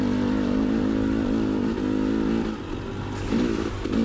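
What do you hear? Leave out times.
Off-road motorcycle engine running while riding a rough trail, the throttle rising and falling constantly, with frequent clattering knocks from the bike over the ground.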